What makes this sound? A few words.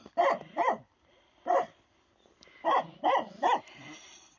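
dog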